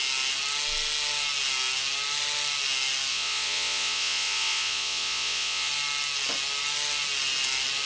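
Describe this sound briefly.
K'nex ride's electric motor and plastic gears running hard, a continuous whirring rattle with a hum whose pitch wavers up and down in a steady cycle as the spinning arm goes round.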